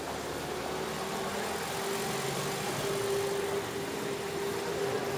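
Small car's engine running slowly at close range, a steady engine note that settles in about one and a half seconds in.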